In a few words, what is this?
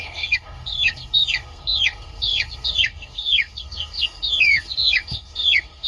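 chick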